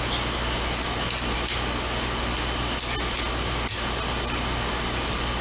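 Small sharp metallic clicks as a steel circlip is worked onto the back of a lock cylinder's plug with a small tool: a few faint ticks, then clearer snaps about two and a half and three and a half seconds in.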